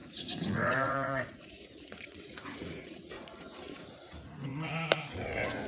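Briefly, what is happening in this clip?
Two drawn-out calls from a farm animal.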